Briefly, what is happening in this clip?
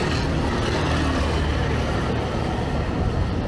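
Town-centre road traffic.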